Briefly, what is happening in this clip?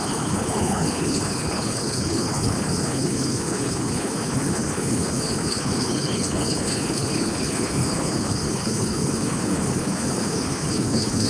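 Tropical forest insect chorus: a steady high-pitched buzzing, with a pulsing trill that fades in and out several times. A few faint falling whistles sound beneath it.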